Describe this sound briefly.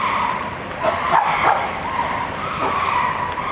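Chimpanzees calling: a run of repeated hooting calls, one after another.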